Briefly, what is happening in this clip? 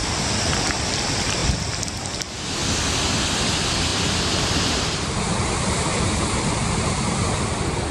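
Niagara Falls: the loud, steady rush of water pouring over the falls and crashing into the river below, with wind buffeting the microphone.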